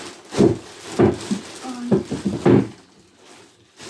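Thin plastic shopping bag rustling and crinkling as hands rummage through it, with three sharper crinkles in the first three seconds.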